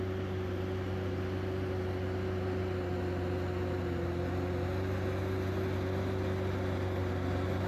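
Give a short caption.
Case IH Puma 230 CVX tractor's six-cylinder diesel engine running steadily under load, pulling a three-furrow plough through hard soil. It grows louder as the tractor comes close.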